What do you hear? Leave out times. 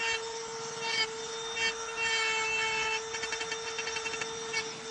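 Hand-held electric rotary engraving tool running with a steady high whine as its bit cuts lines into a stone slab.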